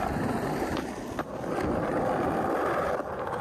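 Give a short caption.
Skateboard wheels rolling fast down a concrete path.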